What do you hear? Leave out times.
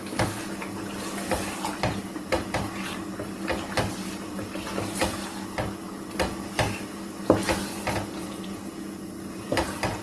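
Wooden spoon stirring a thick stew in a metal pot, with scattered clicks and knocks of spoon against pot over a steady low hum.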